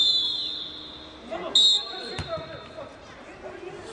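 Referee's whistle blown twice, a longer shrill blast at the start and a short one a little under two seconds in, signalling half-time. A single sharp knock follows about half a second later.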